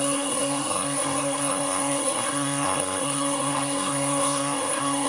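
Vintage Karger metal lathe running at steady speed, its motor and drive giving a steady hum with a faint high whine, while a tailstock center drill cuts a starting hole in the end of a bar.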